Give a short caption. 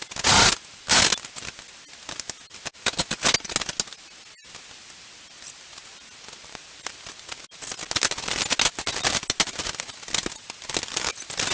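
Handling noise at a hydraulic shop press.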